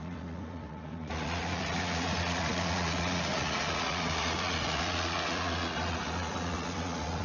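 Diesel engine of a Pandur II 8x8 wheeled armoured vehicle running with a steady low hum. About one and a half seconds in, a loud rushing noise joins it as the vehicle drives across the field.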